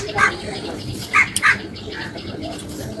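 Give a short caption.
Birds calling now and then in the background, a few short wavering calls.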